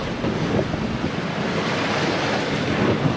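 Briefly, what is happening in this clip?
Wind buffeting the microphone over the steady rush of waves along a sailing catamaran's hull at sea, with small irregular splashes.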